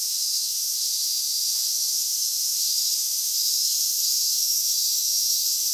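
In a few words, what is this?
insects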